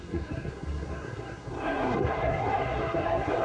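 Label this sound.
train horn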